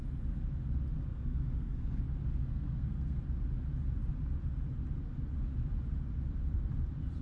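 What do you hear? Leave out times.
Car cabin road noise: a steady low rumble of the engine and tyres while driving in traffic.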